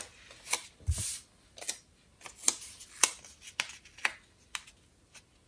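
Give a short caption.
Stickers and planner paper being handled: scattered light clicks and taps on the desk.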